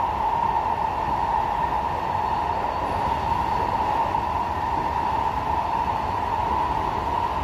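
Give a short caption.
Steady running noise inside a carriage of an SMRT C151A electric metro train moving through a tunnel: a constant hum and rumble of wheels on rail, with no change in speed.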